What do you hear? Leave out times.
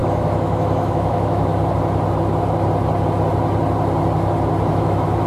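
Diesel railcar engine idling with a steady hum of several tones.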